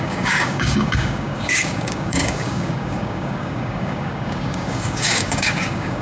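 Grey plastic model-kit sprue being handled and turned over: light clicks and scrapes of the plastic frame against the fingers and cutting mat. They come in a run of sharp clicks between about a half and two and a half seconds in, and a second cluster near the end.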